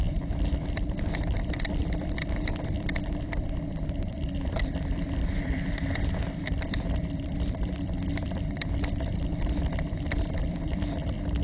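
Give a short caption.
Steady loud rumble of riding along a street: wind buffeting the microphone and wheels rolling on the road surface, with a steady low hum running under it.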